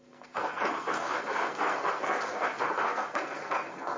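Audience applauding, a dense patter of many hands clapping that starts about half a second in and dies away near the end.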